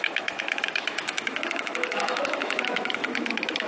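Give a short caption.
White stork clattering its bill.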